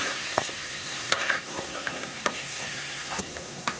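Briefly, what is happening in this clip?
Chicken dak bungalow curry with egg sizzling in a hot pan while a metal ladle stirs it, with repeated sharp knocks and scrapes of the ladle against the pan.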